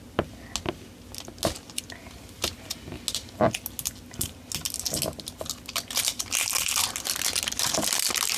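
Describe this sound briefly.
Scattered light clicks and taps from a plastic surprise egg being handled.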